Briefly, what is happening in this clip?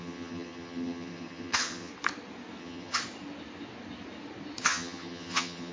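Zorro Wanu baitcasting reel clicking as it is worked in the hands.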